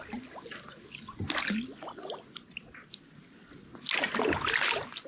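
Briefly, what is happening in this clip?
Kayak paddle strokes on calm water.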